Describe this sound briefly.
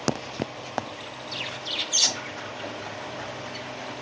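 Aviary budgerigars chirping in short, scattered calls, with some wing flutters, over a steady low hum.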